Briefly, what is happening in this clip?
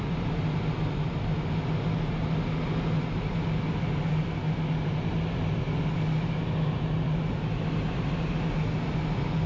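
Steady rush of airflow around a Blaník glider in gliding flight, mixed with wind noise on the microphone, with no engine.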